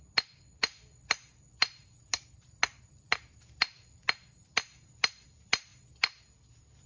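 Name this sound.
hammer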